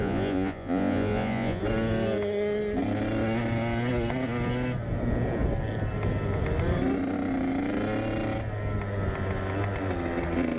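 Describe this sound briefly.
Dirt bike engine under way, its revs climbing and falling again and again as the throttle is opened and closed through the gears, with a few brief drops off the throttle.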